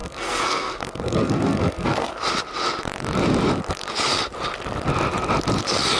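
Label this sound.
dirt bike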